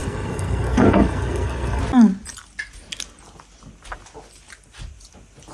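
Steady background noise with one brief sharp sound about a second in. After about two seconds it drops to near quiet, leaving a toddler's small clicking mouth noises as he sucks and chews on his fingers.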